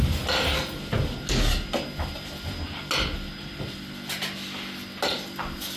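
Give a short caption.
Scattered clinks and knocks of hard objects being handled, at irregular intervals.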